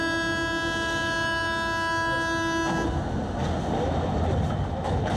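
Paris Métro line 14 door-closing warning buzzer at a station: one steady, harsh buzz that starts suddenly and lasts about three seconds before cutting off. It is followed by rumbling station noise and a loud clunk near the end.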